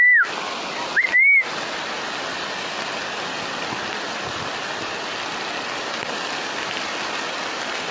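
Two loud whistled notes, each about half a second long, over a steady hiss. The first rises, holds and falls away; the second is a quick rise and then a held note. A single short click comes about five and a half seconds in.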